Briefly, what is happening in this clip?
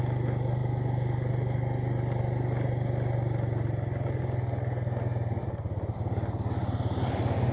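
Small motorcycle engine running at a steady speed, a constant low drone.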